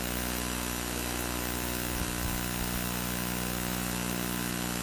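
Room tone in a pause: a steady low hum and hiss from the sound system, with a few faint low knocks about two to three seconds in.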